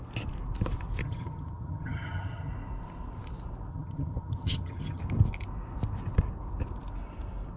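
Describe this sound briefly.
Wiring harness being handled: wires rustling and plastic plug connectors clicking and scraping.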